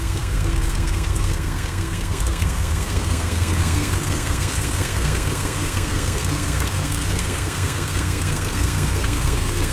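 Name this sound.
rain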